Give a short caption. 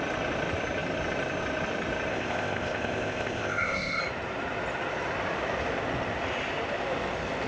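Wailing siren of an RC model emergency vehicle.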